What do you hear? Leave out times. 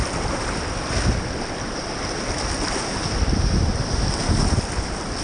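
Whitewater rapids rushing loudly around a kayak, with paddle strokes splashing through the waves and a rough low rumble of water and air buffeting the microphone.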